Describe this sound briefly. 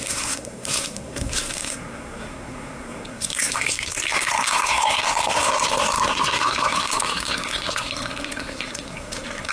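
Kitchen cooking sounds one after another.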